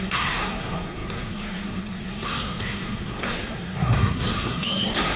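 Badminton doubles play: a string of sharp racket hits on the shuttlecock and short high shoe squeaks on the court floor, over a steady low hum.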